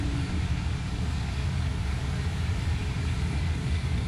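Steady rushing airflow noise in a glider's cockpit in flight, mostly a low rumble. A faint steady tone dies away about half a second in.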